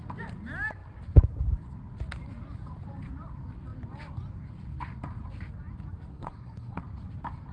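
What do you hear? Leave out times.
Outdoor handball court sounds: sharp smacks of a rubber handball against hands, the concrete wall and the pavement, three of them much louder than the rest and well apart, over low chatter of players and onlookers.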